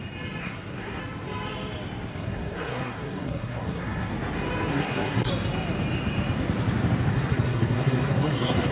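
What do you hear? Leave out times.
Road traffic with vehicle horns tooting and people's voices, fading in and growing steadily louder.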